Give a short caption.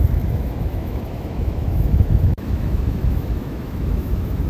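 Wind buffeting the camera's microphone: a loud, gusting low rumble.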